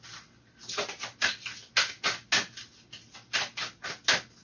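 A deck of cards being shuffled by hand: after a quiet first second, a quick, irregular run of short papery slaps and snaps, about three to four a second.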